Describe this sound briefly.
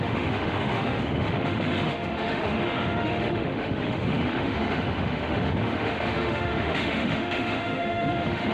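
Rumble and clickety-clack of a moving Indian passenger train, heard through an open coach window, with a freight train of tank wagons running close alongside on the next track. A train horn sounds several times.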